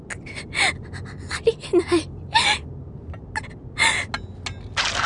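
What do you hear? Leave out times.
A young woman's voice gasping and panting in short, strained breaths.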